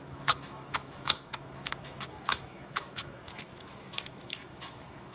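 Purple glitter putty slime being poked by hand, giving an irregular series of small, sharp clicks and pops, a few each second.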